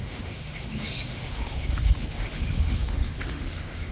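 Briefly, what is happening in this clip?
Outdoor ambience: small birds chirping on and off over a low steady rumble.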